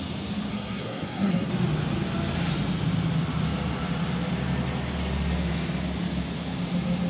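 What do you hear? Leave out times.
Electric arc welding on a steel window trellis: a steady crackling hiss with a low hum underneath, and a few sharp cracks.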